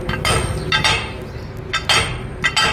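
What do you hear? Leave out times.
Metal striking metal.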